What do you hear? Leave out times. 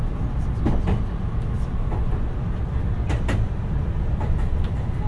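Meitetsu electric train's interior running noise: a steady low rumble with scattered sharp clicks at uneven spacing.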